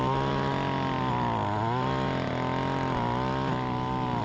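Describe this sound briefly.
Gas-powered string trimmer being pull-started.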